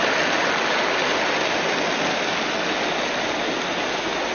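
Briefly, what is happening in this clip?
Märklin H0 model train, a diesel shunting locomotive hauling car-transporter wagons, running along the track: a steady rolling whir of motor and wheels that slowly fades as the train moves past.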